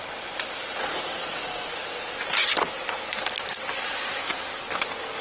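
Ford Transit 350M's 2.5-litre diesel engine idling steadily just after starting. A cluster of knocks and clicks comes about two and a half seconds in, with single clicks near one second and near the end.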